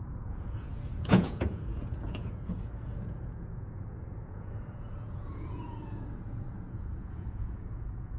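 Ford Focus ST hatchback latch releasing: a sharp double click about a second in, followed by a few light knocks, over a steady low hum.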